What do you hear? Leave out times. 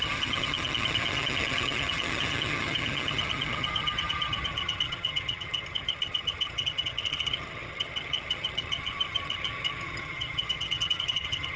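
A powered paraglider's paramotor engine and propeller running in flight, heard from the pilot's position.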